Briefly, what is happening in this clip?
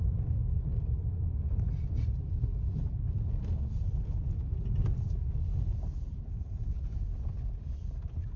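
Car driving on a rough dirt road, heard from inside the cabin: a steady low rumble of engine and tyres with scattered knocks and rattles from the bumps.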